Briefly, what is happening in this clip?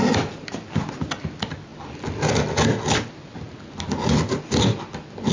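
Snap-off utility knife cutting through the packing tape and cardboard of a shipping box.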